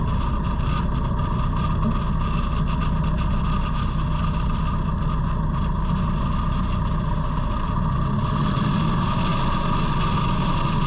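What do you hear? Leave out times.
Savage Outback light aircraft's engine and propeller running steadily at low power.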